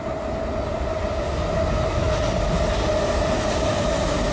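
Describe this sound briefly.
A passing vehicle.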